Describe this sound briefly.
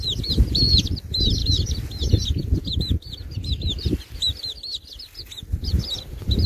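Young Serama chicks peeping rapidly in many short high chirps, with wind rumbling on the microphone. After a brief silent cut, a Serama rooster calls in a quick series of loud pulses over a steady high-pitched hum.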